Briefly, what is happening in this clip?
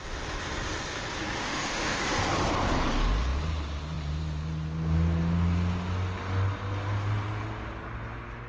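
A car drives past close to the road surface.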